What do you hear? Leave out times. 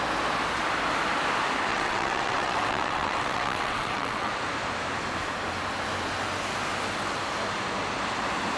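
Airbus A350-900 airliner's Rolls-Royce Trent XWB jet engines through a landing: a steady rushing roar from final approach through touchdown and rollout.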